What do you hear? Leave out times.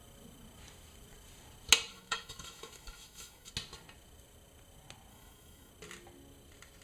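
Hard plastic containers being handled, with a few sharp clicks and knocks of plastic and a wooden stick.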